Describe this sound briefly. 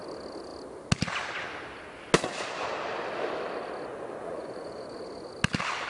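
Big Fireworks 'Cowboy Chaos' 8-shot, 500-gram fireworks cake firing its shots one at a time.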